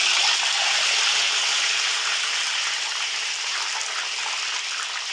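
Salted plantain pieces dropped into hot cooking oil, the oil fizzing up into a loud, frothy sizzle that starts suddenly and slowly eases. The salt on the plantains makes the oil bubble up hard.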